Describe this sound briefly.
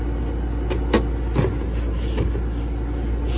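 Steady low hum with a few light clicks, typical of handling noise.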